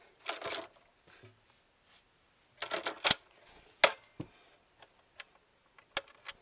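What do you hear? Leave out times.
Hard plastic clicks and short rustling scrapes as the handset of a corded push-button desk telephone is lifted off its cradle and the coiled handset cord's modular plug is unplugged. There are several separate sharp clicks.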